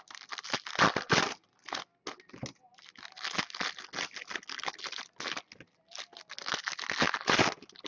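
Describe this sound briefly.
Foil trading-card pack wrappers crinkling and tearing as packs are ripped open by hand. The crackling comes in irregular bunches with short pauses between them.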